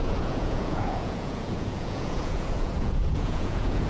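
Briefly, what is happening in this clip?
Ocean surf breaking and washing up the beach close by, a steady rush of foam and water that swells and ebbs, with wind rumbling on the microphone.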